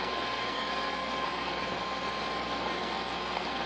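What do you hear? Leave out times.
Kubota L2800 tractor's three-cylinder diesel engine running steadily under load while pulling a two-bottom plow through the soil.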